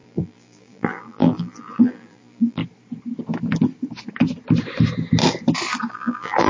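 Irregular clicks, taps and rustles of hands handling small objects close to the microphone, growing denser about two and a half seconds in, with a squeaky tone near the end.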